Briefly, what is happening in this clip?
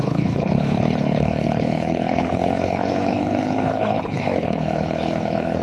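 Motorcycle engine running on the move with heavy wind noise on the microphone.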